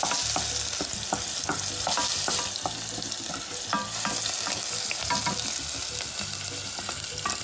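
Minced onions, sweet peppers and garlic sizzling in hot oil in a small nonstick pot while a wooden spoon stirs them, with frequent sharp clicks of the spoon against the pot.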